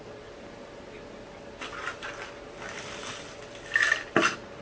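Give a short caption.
Handling noise from potting up a plant cutting: light clattering and rustling of pot and potting mix.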